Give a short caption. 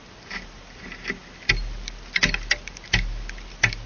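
Hatchet chopping at the edge of a hole in pond ice.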